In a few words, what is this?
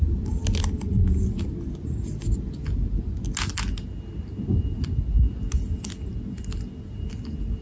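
plastic toy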